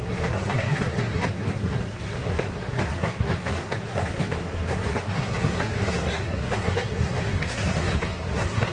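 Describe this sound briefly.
Mixed freight train of tank cars and boxcars rolling past at close range: a steady noise of steel wheels on rail with frequent clicking as the wheels cross the rail joints.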